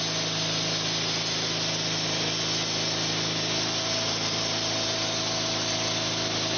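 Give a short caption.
Wood-Mizer LT40HD portable band sawmill running.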